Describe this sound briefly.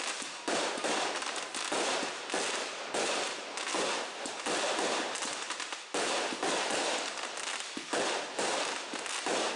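Fireworks display: a rapid, dense run of aerial shell bangs and crackling.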